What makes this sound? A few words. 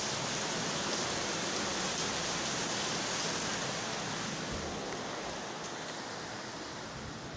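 rain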